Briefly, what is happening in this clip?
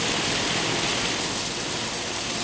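Crushed-stone ballast pouring and rattling through a conveyor chute on a ballast cleaning machine, a steady rush of stone over machinery.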